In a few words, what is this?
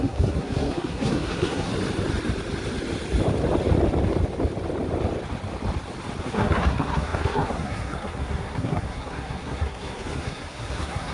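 waves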